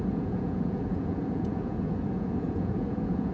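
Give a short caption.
Jet airliner cabin noise in flight: a steady low rumble of the engines and the air rushing past the fuselage, even and unchanging, with a faint steady hum over it.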